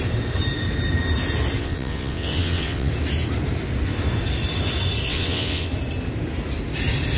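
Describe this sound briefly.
Double-stack container well cars of a long freight train rolling past: a steady low rumble of steel wheels on rail.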